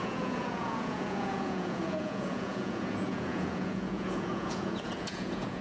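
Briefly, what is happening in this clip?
U-Bahn subway train pulling into the platform and braking to a stop.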